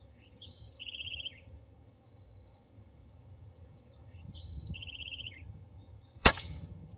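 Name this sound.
gunshot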